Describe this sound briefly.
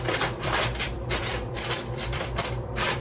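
Round wafer cookies being tossed and pushed around by hand in a disposable aluminium foil pan: a quick, irregular run of light clicks and crinkles of the thin foil, over a low steady hum.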